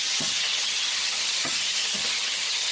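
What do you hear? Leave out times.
Sliced pork and onion frying in a nonstick pan.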